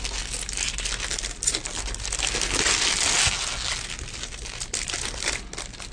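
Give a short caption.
Foil wrappers of 2020 Bowman Baseball hobby packs being torn open and crinkled, with the cards inside flipped through between packs.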